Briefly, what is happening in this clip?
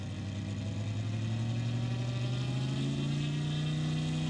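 RC model airplane engine running on the ground.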